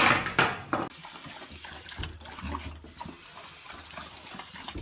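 A few loud, sudden sounds in the first second, then a water tap running steadily into a bathroom sink while a dog laps from the stream, with small splashes now and then.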